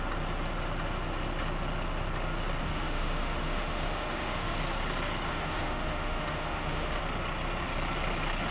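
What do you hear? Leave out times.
Volvo FH lorry's diesel engine running steadily at low speed, heard from inside the cab.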